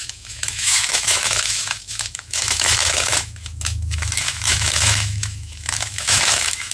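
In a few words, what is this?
plastic bag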